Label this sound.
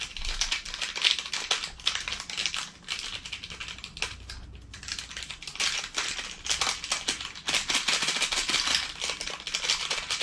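plastic packet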